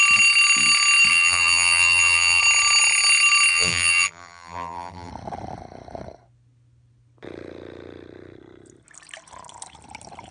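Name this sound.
alarm clock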